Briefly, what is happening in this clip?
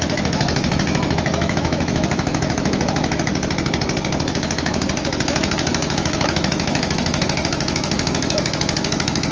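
Long-tail boat engine running steadily with a rapid, even beat as it drives a steel ferry.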